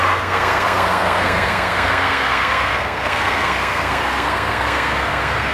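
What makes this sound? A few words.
steam whistle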